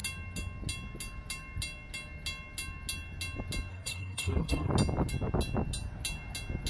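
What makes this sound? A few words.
crossing bell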